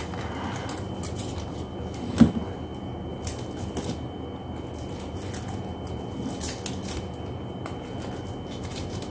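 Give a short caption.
Plastic parts and the ribbed hose of a Kärcher WD1 wet and dry vacuum being handled and fitted together by hand.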